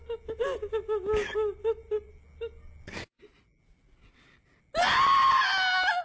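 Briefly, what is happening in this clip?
A woman's voice wailing and crying out hysterically, in long high cries broken by gasps.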